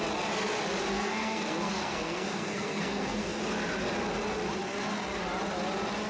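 Several chainsaw engines running and revving together, their pitch wavering up and down.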